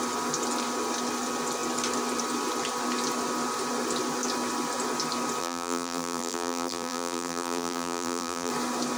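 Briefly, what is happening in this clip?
Onions frying in hot cooking oil: a steady sizzling hiss with scattered small crackles, over a steady low hum.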